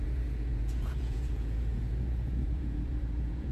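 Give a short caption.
Scania R410's 13-litre inline-six diesel engine idling steadily, growing somewhat louder over the span.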